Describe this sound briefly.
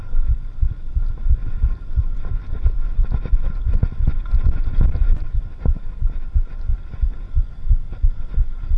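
Mountain bike ridden over a rough dirt trail, heard through a handlebar-mounted camera.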